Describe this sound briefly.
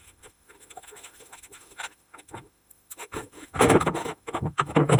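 Metal clinking and rattling inside a car's steel door shell as the old mechanical window regulator is unbolted and worked out through the access hole.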